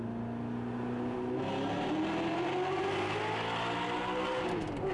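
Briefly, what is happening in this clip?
Audi R8's 4.2-litre V8 through an Armytrix valved exhaust, accelerating hard, heard from inside the cabin. The revs climb steadily.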